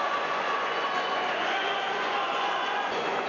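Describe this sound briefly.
Spectators' voices and shouting echoing around an indoor sports hall, with the thuds of a futsal ball being kicked and bouncing on the court.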